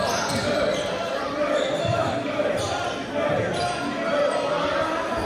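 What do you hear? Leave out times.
Basketball dribbling and bouncing on a hardwood gym floor during play, over continuous chatter and calls from players and spectators, echoing in a large gym.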